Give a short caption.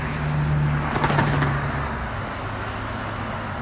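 A motor vehicle passing.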